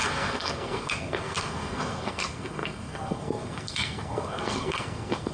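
Close-up chewing of a mouthful of kimchi fried rice, with many irregular wet clicks and mouth smacks.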